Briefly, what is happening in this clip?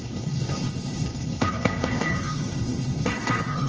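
Shallots, garlic and sesame seeds sizzling in hot oil in a frying pan while a spatula stirs them, scraping and tapping against the pan, with a few short ringing taps.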